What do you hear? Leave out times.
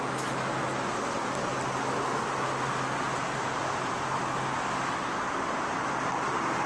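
Light rail train running, heard from inside the car: a steady rumble and hiss of wheels on track with a low hum underneath.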